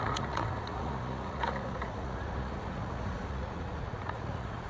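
City street traffic: car engines and road noise running steadily, with three short clicks in the first two seconds.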